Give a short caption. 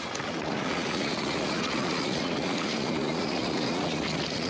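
Mountain bike descending a dry, rocky dirt trail at speed: knobby tyres rolling over dirt and stones with sharp clicks and rattles from the bike, over a steady rush of wind on the microphone.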